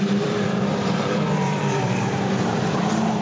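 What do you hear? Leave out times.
Several speedway race car engines running together on the oval, their pitch rising and falling as the cars accelerate down the straights and lift for the corners.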